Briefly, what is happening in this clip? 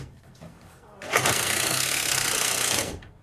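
Hand saw cutting a wooden board.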